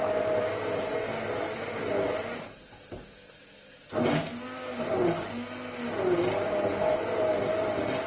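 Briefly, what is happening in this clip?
Electric hand blender puréeing a prawn bisque in a pot. The motor pitch rises and falls as it works through the mixture.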